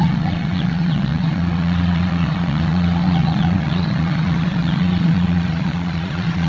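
A steady low mechanical hum, with faint, high, falling peeps from Muscovy ducklings now and then.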